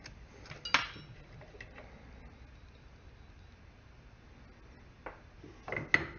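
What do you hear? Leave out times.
A steel wrench clicking and clinking against the hex plugs of a pressure washer's pump head as they are loosened.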